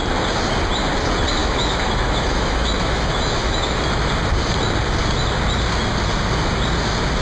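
Outdoor rainforest ambience: a steady hiss with a short, high animal chirp repeating about twice a second. There is one brief bump about four and a half seconds in.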